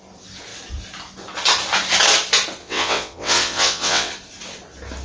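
Paper name cards rustling and clicking as they are picked through by hand, in a run of short, irregular rustles.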